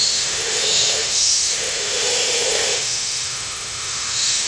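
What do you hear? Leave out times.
Water sprayed from a nozzle onto a chrome truck wheel and tyre, rinsing off wheel cleaner: a loud, steady hiss that swells and dips.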